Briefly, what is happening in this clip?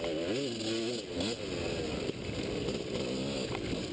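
Enduro dirt bike engine running hard, revving up and dropping back again and again as the bike is ridden along a trail, with a few scattered knocks.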